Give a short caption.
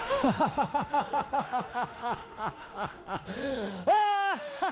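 A man laughing loudly in rapid, repeated bursts.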